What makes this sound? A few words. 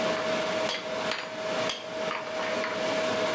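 hammer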